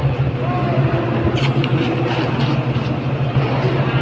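A steady low hum fills the sports hall, with faint voices and a quick cluster of sharp taps a little over one and a half seconds in.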